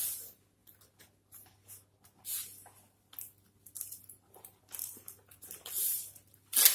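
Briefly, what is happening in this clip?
Split bamboo ties and dong-leaf wrapping rasping and crackling as a bánh chưng is tied by hand: short scratchy rustles at irregular intervals.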